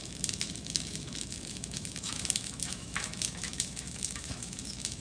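Burning brush piles crackling, with irregular sharp pops and snaps over a low hiss.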